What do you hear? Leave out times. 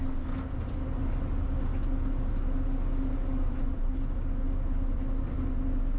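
City bus running, heard from inside the cabin.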